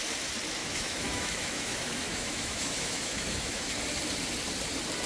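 Steady rush of water pouring and flowing through concrete fish-farm raceways, with a low, uneven rumble underneath.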